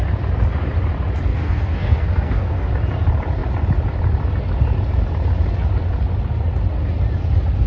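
Wind buffeting the microphone: a steady, uneven low rumble with a faint hiss of open air above it.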